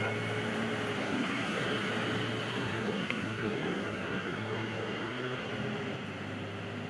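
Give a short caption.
New Holland tractors' six-cylinder diesel engines running under load as the tractors pull loaded forage wagons past, the engine note rising and falling.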